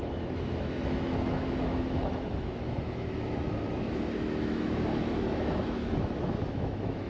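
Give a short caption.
Adventure motorcycle engine running under way on a gravel track.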